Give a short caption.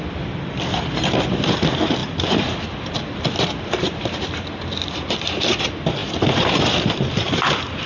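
A cardboard shipping box being handled and torn open by hand: irregular rustling, scraping and tearing of cardboard and packing tape, with plastic wrapping crinkling.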